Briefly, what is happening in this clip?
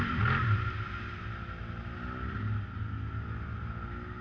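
ATV engine revving up and down as the quad churns through muddy, water-filled ruts.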